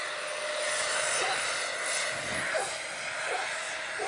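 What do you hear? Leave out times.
Turbine-powered giant RC Bell 412 scale model helicopter in flight: the small gas turbine's steady high whine and a lower steady tone over the rotor noise, which sweeps as the helicopter passes.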